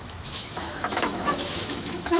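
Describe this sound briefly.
Leafy weeds and vines being pulled up by hand and rustling, with a few short, high, falling bird chirps in the background.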